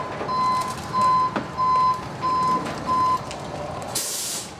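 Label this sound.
backup alarm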